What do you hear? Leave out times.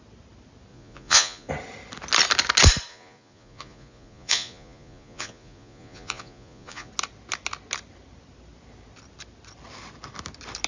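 Sharp metallic clicks of a Glock 17 with a Zev Fulcrum trigger kit being dry-fired.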